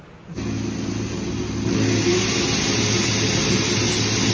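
Handheld power drill running continuously while drilling into a polygranite (PVC marble) wall sheet, starting suddenly about half a second in and getting harsher and louder about one and a half seconds in.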